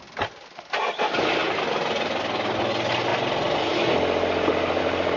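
Boat engine starting: a click, then it catches about half a second in and runs steadily, its pitch settling slightly a few seconds later. It starts on the newly installed start and choke cables, showing they work.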